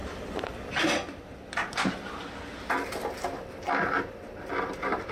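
Silicone spatula scraping hot caramel out of a small cast-iron pot, with a scattering of sharp clicks and light knocks of pot and utensil, the loudest about half a second in.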